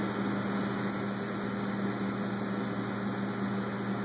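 Steady low electrical hum with a faint hiss beneath it; nothing else sounds.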